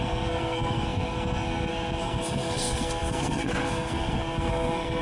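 Steady electrical hum with rumbling handling noise close to the microphone, as hands turn a closed folding knife. A faint scratchy rubbing comes about halfway through.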